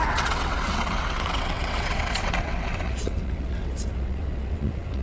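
Low steady hum of a car's idling engine, heard from inside the car, with a few faint clicks. A man's shout trails off at the very start.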